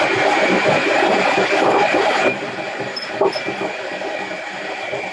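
Electric hand mixer switching on and whisking coconut cream, its motor whine rising in pitch as it gets up to speed and then holding steady. It gets quieter about two seconds in, with a couple of short clicks around four seconds.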